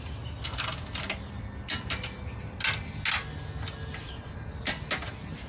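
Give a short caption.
Click-type torque wrench ratcheting and clicking as the plate-mount bolts are tightened; the click signals the set torque of 17 foot-pounds. Sharp metallic clicks come singly and in quick pairs and small clusters, about a dozen in all.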